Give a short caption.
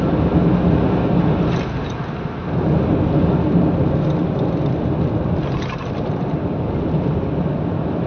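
Steady road and engine noise from a moving car, heard from inside the cabin.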